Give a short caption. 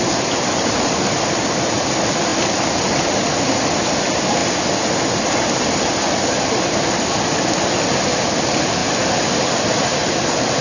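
River water rushing over rocks in whitewater rapids below a weir spillway: a steady, even rush of moving water.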